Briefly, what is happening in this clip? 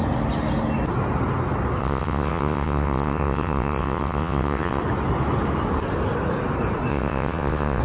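Lakeside outdoor ambience: a steady low rush with scattered faint bird chirps.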